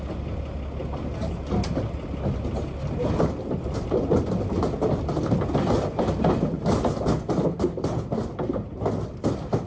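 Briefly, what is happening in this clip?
A stock lorry's diesel engine idling with a steady low hum, while cattle clatter and knock about on the floor and sides of the livestock trailer.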